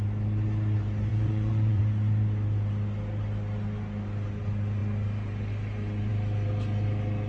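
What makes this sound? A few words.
van engine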